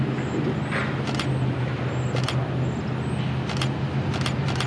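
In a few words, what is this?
diesel locomotive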